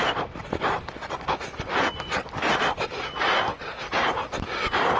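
Heavy, rhythmic breathing under exertion, with a noisy breath roughly every second or less, and a few light knocks in between.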